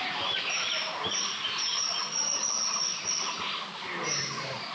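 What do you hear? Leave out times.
Several birds chirping and calling over one another.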